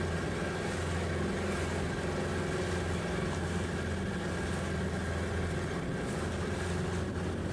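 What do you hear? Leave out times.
A small inflatable dinghy's outboard motor running steadily under way, with wind buffeting the microphone and water rushing past the hull.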